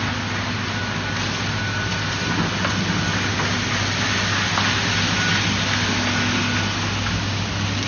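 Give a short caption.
Steady supermarket background: a constant low hum under a haze of noise, with a few scattered clicks and knocks.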